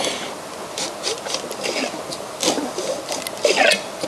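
Girling brake master cylinder being pumped by hand in a vise: faint squelching and small clicks as brake fluid and air are pushed out through the bleed tube, with a louder cluster near the end. This is the bench-bleed flushing debris from a cylinder that had seized and now moves freely.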